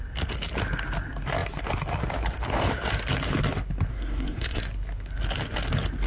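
Small clear plastic zip bag crinkling as it is handled, with scattered light clicks from small wire pieces being picked up and set down.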